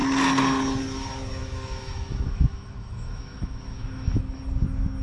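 Electric motor and propeller of an E-flite Valiant 1.3m RC airplane spooling up to full throttle for takeoff. The pitch rises quickly at the start and then holds as a steady propeller drone with a high motor whine. It is loudest about half a second in, then fades as the plane climbs away, while gusts of wind rumble on the microphone.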